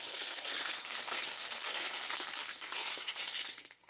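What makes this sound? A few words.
plastic bag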